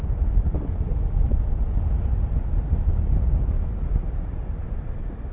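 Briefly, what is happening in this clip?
Motorcycle being ridden on the road: the engine runs steadily under a continuous low rushing of wind and road noise.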